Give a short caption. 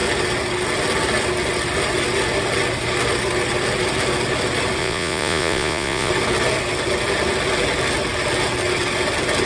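Horizontal metal-cutting band saw running steadily while its blade feeds slowly down through a metal tube, the electric motor's steady hum under the blade cutting through the metal.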